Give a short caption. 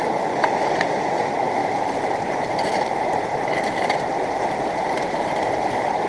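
Steady rushing of a fast rocky river, mixed with water running through a small electric highbanker sluice, broken by a few brief sharp knocks.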